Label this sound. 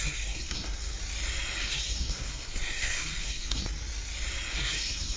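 chalk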